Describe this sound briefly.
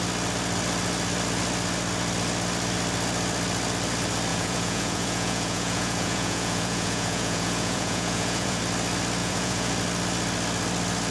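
A machine running steadily with a low, unchanging hum over a constant hiss.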